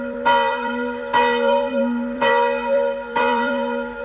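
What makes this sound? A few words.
church bell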